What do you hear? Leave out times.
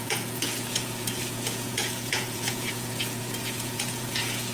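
Ramen noodles with chicken, broccoli and egg sizzling in a skillet while being stirred, with frequent irregular clicks and scrapes of chopsticks against the pan. A steady low hum runs underneath.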